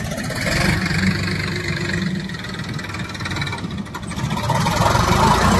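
Sonalika tractor's diesel engine running under load as it pulls a trolley heaped with sand, growing louder about five seconds in as it comes closer.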